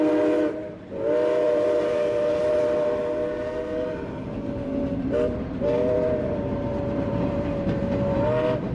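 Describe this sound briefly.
Canadian Pacific 2816's chime steam whistle blowing a long series of long, several-note blasts with short breaks, as the 4-6-4 Royal Hudson approaches and passes a grade crossing.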